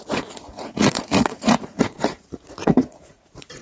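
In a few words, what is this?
handling noise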